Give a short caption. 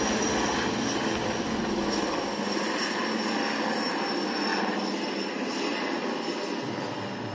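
Indian Air Force helicopter flying low overhead: steady rotor and engine noise with a thin, steady high whine.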